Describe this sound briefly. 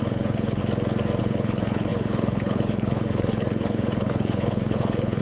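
Small engine of a 7 1/4-inch gauge miniature railway locomotive running steadily while hauling the train.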